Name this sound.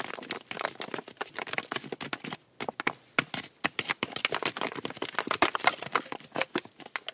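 sticks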